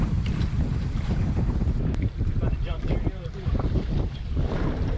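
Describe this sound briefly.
Heavy wind buffeting the microphone, with waves washing against the hull of a small boat at sea.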